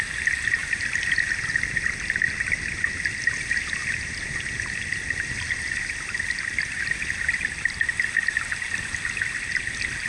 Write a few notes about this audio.
Hydrophone recording of the Rokytka river. The recording became a part of the sound installation "Stream" at the festival M3 - Art in Space in Prague, 2019